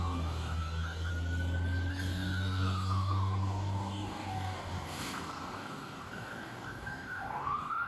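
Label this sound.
fire engine siren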